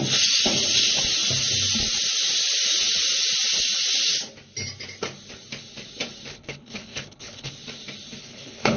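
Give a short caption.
Metal tongs clinking against an iron tawa and the steel gas stovetop while chapatis cook, in short scattered clanks.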